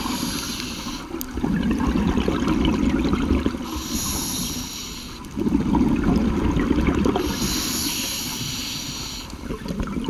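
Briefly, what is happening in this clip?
Scuba diver breathing through a regulator underwater: a short hiss on each inhale.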